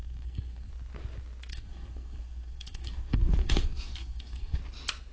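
Scattered clicks and knocks over a steady low hum, with a louder cluster of knocks about three seconds in and a short loud burst of noise near the end.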